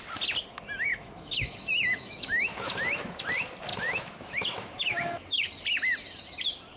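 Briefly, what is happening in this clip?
Airsoft electric replica rifles firing repeated short bursts of rapid clicking shots. Small birds chirp over them throughout.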